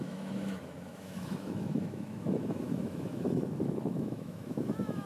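An old Jeep's engine running steadily as it wades into deep water, then irregular splashing and churning as it pushes a bow wave through the pond up to its hood.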